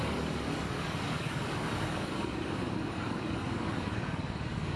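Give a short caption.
Busy street traffic: motorbike and car engines running past.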